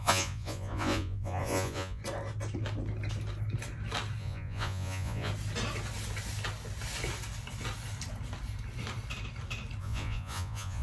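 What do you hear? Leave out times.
Crunchy bites into a hard-shell taco.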